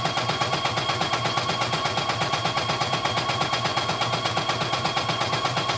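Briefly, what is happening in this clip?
CNY E900 portable computerised embroidery machine stitching a design, its needle going up and down in a rapid, even clatter with a steady machine hum underneath.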